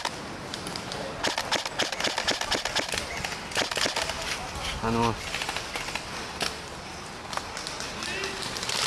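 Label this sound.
airsoft gun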